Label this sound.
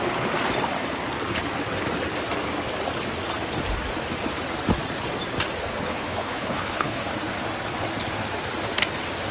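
stream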